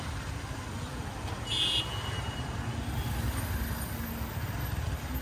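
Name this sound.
traffic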